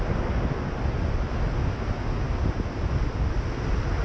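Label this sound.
ocean surf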